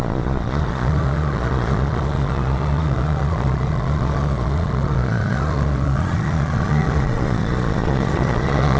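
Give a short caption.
Triumph Tiger 660's three-cylinder engine running while the bike is ridden slowly.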